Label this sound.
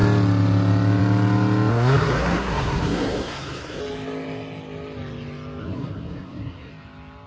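truck engine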